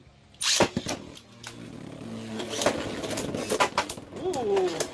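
Two Beyblade Burst tops, Guilty Longinus and Dynamite Belial, launched into a plastic stadium with a sharp rip about a second in. They then whir and scrape as they spin, with occasional clacks as they hit each other.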